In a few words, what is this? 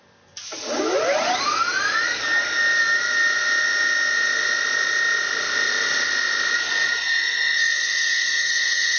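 lathe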